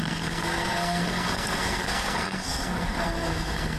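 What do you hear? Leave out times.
Front-wheel-drive dirt-track race car's engine heard from inside the cockpit, running at speed with its pitch rising and falling as the driver gets on and off the throttle.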